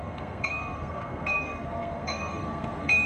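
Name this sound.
train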